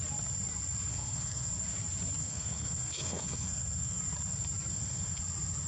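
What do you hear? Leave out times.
Insects droning in one steady high tone over a low rumble.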